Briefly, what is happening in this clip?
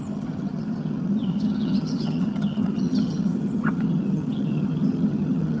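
Small songbirds singing: repeated short, high chirps and brief trills over a steady low rumble.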